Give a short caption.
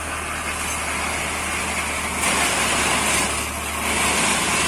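Deutz D4006 tractor's air-cooled three-cylinder diesel running steadily under load, driving a PTO flail mulcher as it shreds brush and undergrowth.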